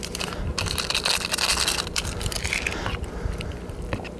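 Light crinkling and scattered clicks of a ramen seasoning packet being opened and emptied into the pot, busiest about a second in.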